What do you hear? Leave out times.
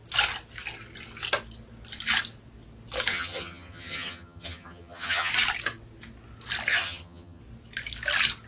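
Water sloshing and splashing as a plastic gold pan is dipped and swirled in a tub of water, washing light material out over the pan's lip.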